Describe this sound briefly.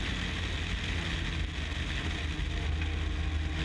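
MG Midget race car's four-cylinder engine running hard at racing speed, its pitch climbing slowly in long pulls.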